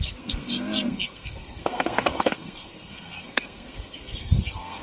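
Scattered short animal calls and high chirps, with a quick run of rapid pulses about two seconds in and a few low thumps.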